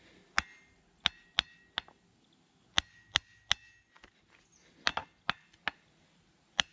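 Ball-peen hammer rapping the yoke of a freshly rebuilt U-joint on a Dodge 2500 double cardan drive shaft: about a dozen sharp metal-on-metal raps in uneven groups, some with a short ring. The blows seat the new U-joint's bearing caps so the joint does not turn rough.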